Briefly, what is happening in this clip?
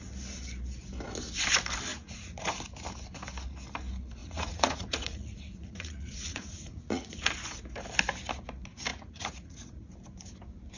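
Paper being folded and creased by hand: intermittent rustling and crinkling with short crackles.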